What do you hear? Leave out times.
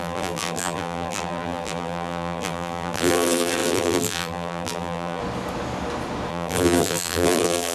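Echo CS-330T top-handle chainsaw's small two-stroke engine being pull-started: several short pulls.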